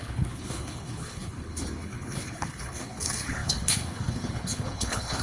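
Scattered light clinks and clicks of cutlery and dishes at a shared meal, a few sharper ones about three to four seconds in, over a low steady hum.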